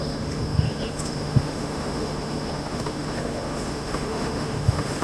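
An insect trilling steadily at a high pitch, with a few faint ticks over it.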